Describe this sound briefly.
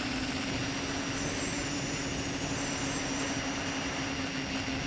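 Tricopter's brushless motors and propellers running steadily, heard through the camera on the craft: a constant buzzing drone under a rush of air, with a faint high whine that wavers in pitch now and then as the throttle changes.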